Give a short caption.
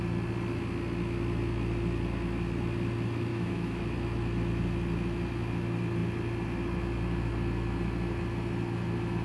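Steady low mechanical hum with a few constant tones over a light hiss, unchanging throughout.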